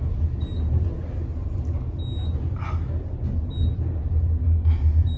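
KONE traction elevator cab descending, with a steady low rumble from the ride down the shaft. A faint, short, high beep comes about every second and a half, in step with the floors going by.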